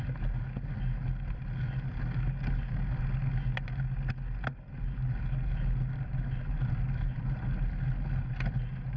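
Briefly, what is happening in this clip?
Mountain bike riding along a gravel forest trail, picked up by a camera mounted on the bike: a steady loud rumble of tyres on the rough ground, with scattered knocks and rattles from the bumps.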